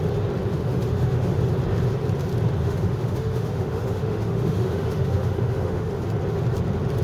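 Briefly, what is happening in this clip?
Steady drone of a car at highway speed, heard from inside the cabin: engine and tyre noise, with rain on the windshield.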